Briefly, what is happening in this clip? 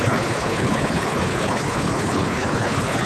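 Rushing water of a small mountain trout stream.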